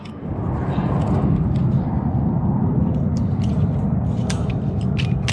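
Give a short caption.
A hand cable-tie tensioning tool clicking as it is squeezed to tighten a plastic zip tie around the sensor cable on a chain-link fence.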